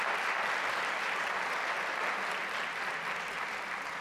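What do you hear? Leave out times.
Audience applauding after a chorus performance.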